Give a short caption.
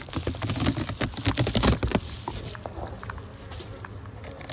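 Irregular crinkling and rustling as gloved hands handle a beehive's foil bubble-wrap insulation and cover, with honeybees buzzing from the open hive.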